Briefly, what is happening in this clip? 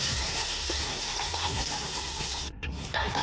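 Chopped onions sizzling in oil in a stainless steel pot as a wooden spoon stirs them.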